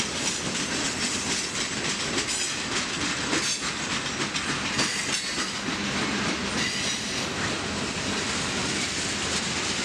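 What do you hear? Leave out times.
Freight cars rolling past at track speed, wheels clattering steadily over the rail joints.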